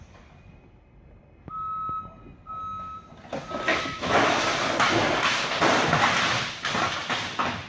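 A forklift's warning alarm beeps three times at one steady pitch, then a tall stack of empty wooden pallets topples from high racking and crashes to the floor, clattering and banging for several seconds.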